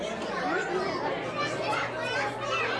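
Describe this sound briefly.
Crowd of visitors chattering, many overlapping voices including children's, with no single voice standing out, over a steady low hum.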